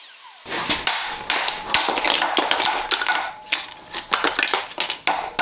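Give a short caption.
Claw hammer knocking out the thin slices of waste between saw kerfs in a timber half-lap joint: a rapid, irregular run of sharp wooden knocks and cracks as the slivers snap off.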